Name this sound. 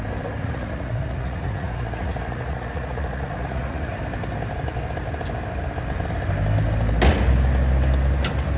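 cutoff saw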